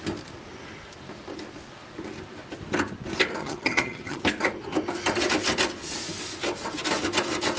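Rubbing, scraping and light clicking of hands and metal parts as a fitting is forced into place under the car, the clicks coming thick from about two and a half seconds in.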